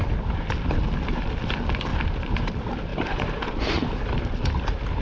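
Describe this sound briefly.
Mountain bike ridden over rough trail: a steady rumble of wind on the microphone and tyres on the ground, with many scattered clicks and knocks from the bike rattling.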